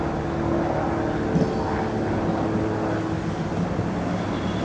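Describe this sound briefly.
Drachenfelsbahn electric railcar on its Riggenbach rack line approaching at low speed: a steady motor and gear hum with a few held low tones.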